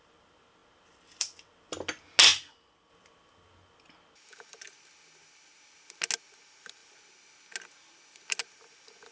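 Scissors cutting strips from a roll of double-sided tape: a string of sharp snips and clicks, the loudest about two and a half seconds in, then single snips spaced a second or two apart.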